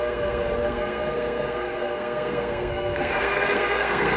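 Electric hand mixer running steadily, its beaters whipping eggs and sugar in a glass bowl until the mixture turns pale. About two and a half seconds in its sound shifts higher and grows a little louder.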